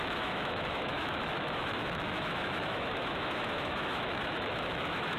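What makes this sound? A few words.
wind noise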